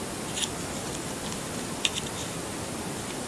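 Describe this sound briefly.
A vintage Edgar Sealey Flocast fixed spool reel (a Young's Ambidex variant) being handled, with a few faint clicks from the spool and bail.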